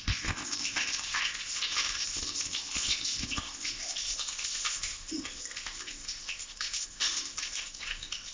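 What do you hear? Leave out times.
Threadfin fish fillet frying in shallow oil in a pan: a steady sizzle full of small crackles and pops.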